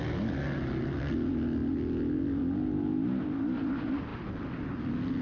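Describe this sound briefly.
Motocross bike engines racing, revving up and falling back again and again without a break.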